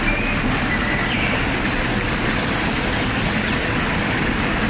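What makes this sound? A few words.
stream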